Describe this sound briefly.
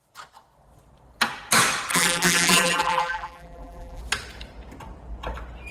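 Hand hammer striking a chisel held against a steel seam on a car's chassis leg: spaced single blows.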